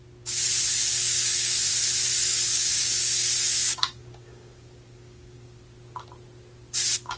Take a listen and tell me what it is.
Sound effects > Objects / House appliances
AIRBrst-Samsung Galaxy Smartphone, CU Air Freshener, Spray, Trigger Clicks Nicholas Judy TDC
An air freshener spraying with trigger clicks.